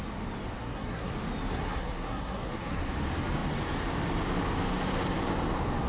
open window at night, Hotel Baranca, Porto, Portugal - open window at night Hotel Baranca
Oporto, Portugal, 24 July